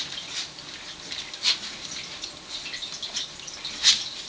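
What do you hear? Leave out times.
Four-week-old bull terrier puppies squeaking and scuffling as they play, a run of short high squeaks and scratchy sounds.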